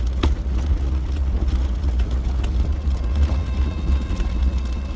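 4x4 vehicle crawling over a rough, stony track, heard from inside the cab: a steady low rumble of engine and tyres, with knocks and clatters from stones under the wheels. Sharp knocks come about half a second in and again about two and a half seconds in.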